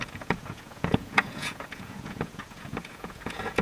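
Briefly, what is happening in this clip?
Irregular underwater clicking and tapping inside a submerged wire crawdad trap, picked up by a GoPro in its waterproof housing as crayfish crawl over the mesh and bait.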